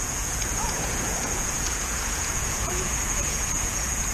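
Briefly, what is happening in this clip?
An insect trilling on one steady high note, over a low rumble.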